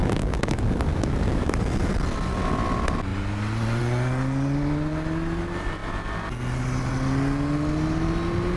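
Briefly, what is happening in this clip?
Motorcycles at riding speed, with heavy wind rush on the microphone for most of the time.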